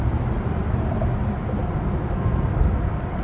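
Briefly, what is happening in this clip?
Steady freeway traffic noise from the interstate alongside: many cars and trucks passing at speed, their tyres and engines blending into one continuous low rumble with faint passing whines.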